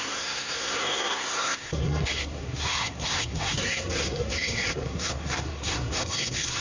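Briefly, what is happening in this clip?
A hand-made comb blank being scraped and rasped.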